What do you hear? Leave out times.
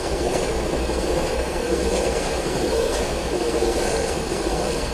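Norfolk Southern intermodal freight train, flatcars loaded with highway trailers, rolling steadily past a grade crossing: a continuous rumble of steel wheels on rail with clickety-clack from the rail joints.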